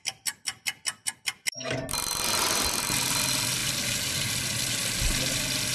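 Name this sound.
running water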